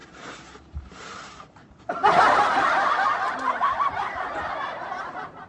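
Laughter: a burst of snickering and chuckling that comes in suddenly a little over one and a half seconds in and lasts about three seconds.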